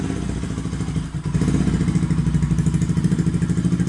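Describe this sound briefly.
Bajaj Pulsar RS200's single-cylinder engine running and being revved on the throttle.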